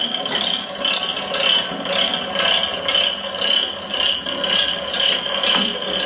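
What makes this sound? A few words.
mechanical rattle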